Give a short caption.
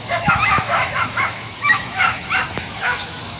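Excited dogs yapping and barking repeatedly in short, high yelps.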